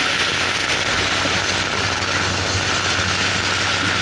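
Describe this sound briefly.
Heavy monsoon rain pouring onto a wet asphalt road.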